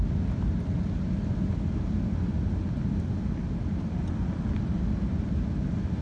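Steady low rumble of a car driving slowly, with a faint even hum under it.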